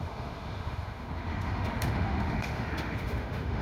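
Steady low outdoor rumble with no voices. Two brief sharp pops come about two and a half seconds in, a little over half a second apart.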